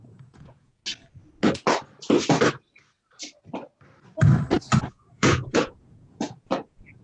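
Soccer balls being juggled on the foot: about a dozen irregular thuds of ball on foot, the loudest about halfway through, with short silences between.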